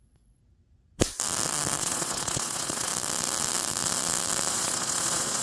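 ArcCaptain MIG 200 MIG welder running a short bead on 1/16-inch thin-wall mild steel square tubing. A sharp click as the arc strikes about a second in, then a steady crackling, hissing buzz for about five seconds that cuts off suddenly. It is set at 17 volts and 5.5 wire speed, which the welder judges not quite hot enough.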